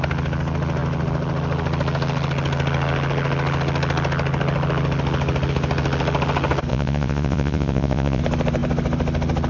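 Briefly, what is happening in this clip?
Two-bladed Robinson helicopter hovering close and low: a steady engine drone with fast, even rotor chop.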